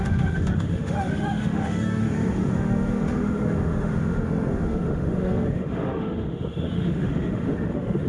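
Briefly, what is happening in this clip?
A motor engine running steadily and loudly, with wind noise on the microphone; voices call out a few times over it.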